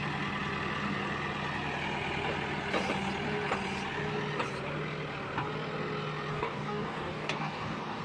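Diesel engine of a Case backhoe loader running steadily, with a series of short, sharp clicks about once a second from about three seconds in.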